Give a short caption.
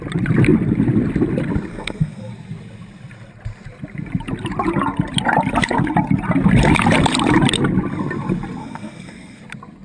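Scuba diver breathing through a regulator underwater: a hiss on each inhale.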